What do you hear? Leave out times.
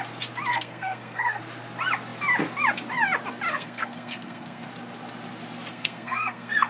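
Puppies whining and yipping in excitement before being fed.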